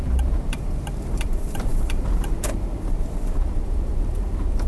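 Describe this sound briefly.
Car driving, heard from inside the car.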